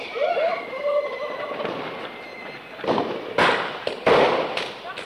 Haaksbergen, Nederland - New Years Eve 1988-1989
I was going through a box of old cassettes when I found this low fidelity recording I made on new years eve 1988 from my bedroom window when still living at my parents place.
I don't know the recording specs anymore. It was a consumer cassette player with two completely different mics.